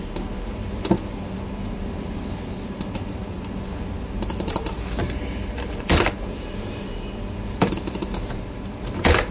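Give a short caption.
Computer keyboard typing in short scattered runs of keystrokes.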